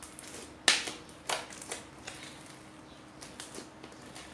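Purple slime being kneaded and folded by hand, giving sticky crackles and popping air pockets. The loudest pop comes about a second in, another half a second later, then smaller crackles.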